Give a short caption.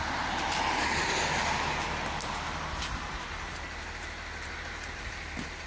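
A car passing on the adjacent road.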